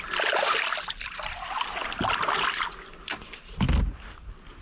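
Water splashing and sloshing at a kayak's side as a small just-caught bass thrashes at the surface and is let go by hand, in several irregular splashes, with a dull knock on the kayak about four seconds in.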